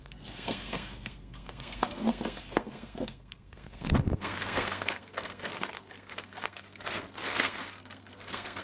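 Plastic bag crinkling and rustling as it is handled, with a thump about four seconds in.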